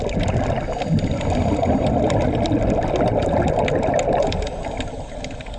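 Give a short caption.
Muffled underwater water noise picked up by a dive camera in its waterproof housing, swelling louder in several long stretches.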